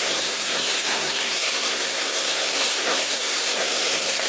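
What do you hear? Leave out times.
Spice paste with sour curd sizzling in a pan as it is stirred.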